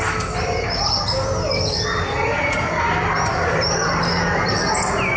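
Several birds chirping and calling, many short high chirps and brief gliding notes overlapping, over a low steady hum.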